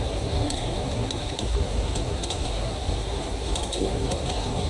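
Scattered light plastic clicks and taps as a laptop's DC power connector and its cable are pressed and routed into place in the open chassis, over a steady low hum.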